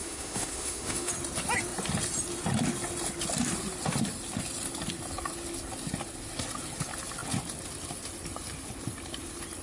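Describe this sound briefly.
Horse-drawn carts with loaded straw moving over a harvested rice field: scattered hoof thuds and knocks from the carts.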